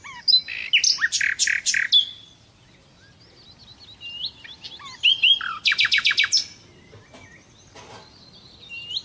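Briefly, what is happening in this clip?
A songbird singing close by.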